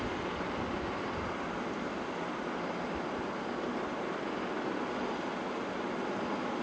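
Heavy diesel machinery running steadily, a constant engine and mechanical noise with a faint low hum.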